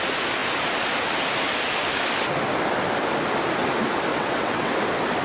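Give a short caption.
Waterfall's white water rushing in a steady, dense wash of noise.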